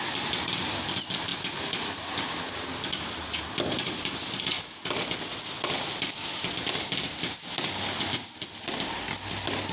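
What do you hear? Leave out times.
A fireworks display: a string of aerial shell bangs and crackling bursts, coming thick and fast.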